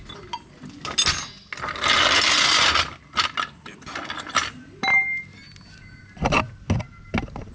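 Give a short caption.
Scattered metallic clinks and clicks of the floor jack and tools being worked to lower the car.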